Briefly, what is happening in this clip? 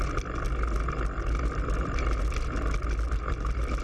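Steady wind rush and rumble on a GoPro Hero3's microphone mounted on a moving bicycle, with the rolling tyres' road noise underneath.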